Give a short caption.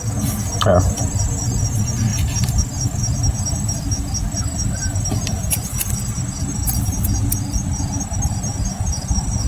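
Steady high-pitched insect trill, a fast even pulsing that runs on without a break.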